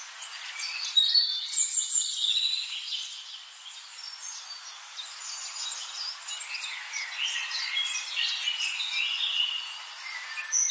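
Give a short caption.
Many small birds chirping and twittering in a dense chorus of quick overlapping calls, with a couple of brief lulls.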